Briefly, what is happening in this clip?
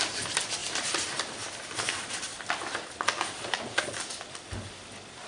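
Papers rustling and pens scratching on paper, with scattered small clicks and knocks on the table.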